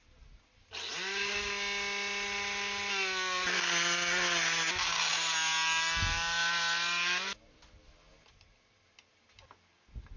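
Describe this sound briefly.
Electric motor of a homemade drum sander running in three bouts, each starting and stopping abruptly with a steady whine. The pitch drops and wavers as a board is pressed against the spinning sanding drum.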